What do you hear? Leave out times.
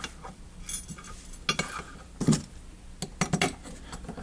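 Scattered light metallic clicks and clinks as lock pins, springs and a small tool touch a brass lock cylinder and a brass pinning tray.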